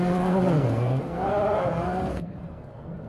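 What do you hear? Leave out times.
A rally car's engine revving hard past on a gravel stage.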